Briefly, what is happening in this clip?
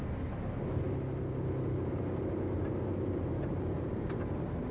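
Steady loud rumble of jet engines and rushing air heard inside an airliner's cockpit during takeoff and climb.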